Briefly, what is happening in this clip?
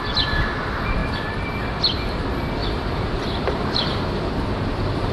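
Gull chicks peeping.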